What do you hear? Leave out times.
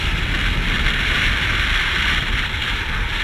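Wind rushing over the camera's microphone in paraglider flight: a steady low buffeting rumble with hissing gusts of airflow that swell and fade.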